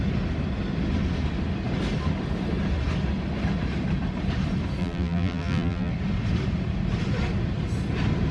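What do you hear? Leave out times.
Freight train cars rolling past over a grade crossing: a steady rumble of steel wheels on the rails.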